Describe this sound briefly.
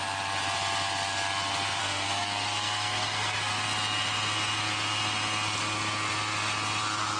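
Small engine of a backpack motorized blower used to broadcast rice seed, running steadily at working speed with a whine that shifts in pitch.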